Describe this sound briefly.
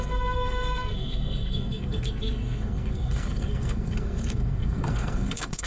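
Low, steady rumble of a car idling in a traffic jam, heard from inside the cabin.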